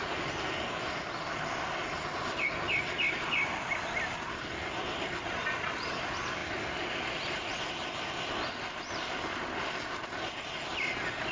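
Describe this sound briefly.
Gas cutting torch flame hissing steadily as it heats a steel pipe for bending, with a few short clusters of high ticks now and then.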